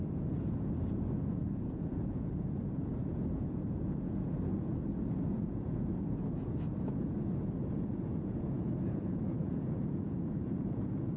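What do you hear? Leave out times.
Steady cabin noise inside an Airbus A321neo climbing after takeoff: an even, deep rush of airflow and the Pratt & Whitney geared turbofan engines at climb power.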